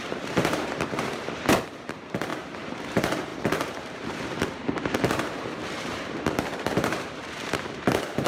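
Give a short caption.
Many fireworks going off at once: a dense, continuous crackle of bangs and booms from aerial bursts.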